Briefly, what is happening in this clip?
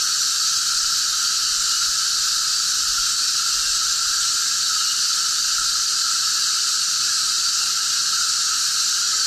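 Steady chorus of tropical insects, a continuous high-pitched buzzing drone with no breaks, with a few faint short chirps over it.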